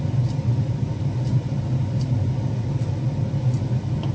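A steady low hum, with a few faint, short clicks from a kitchen knife cutting fresh basil leaves held in the hand.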